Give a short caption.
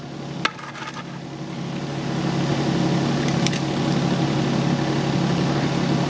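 An engine running steadily.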